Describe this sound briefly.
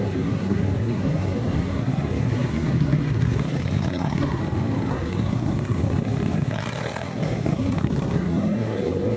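A long column of motorcycles, mostly cruisers, riding past in a continuous stream, their engines running together in a loud, steady drone. The pitch of individual bikes rises and falls as they pass.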